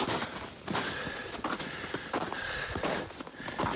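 Footsteps crunching in snow at a walking pace, boots fitted with Yaktrax traction cleats, each step a short crunch roughly every two-thirds of a second.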